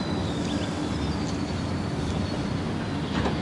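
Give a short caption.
Bombardier Flexity Swift light-rail tram running toward the listener on a curved track.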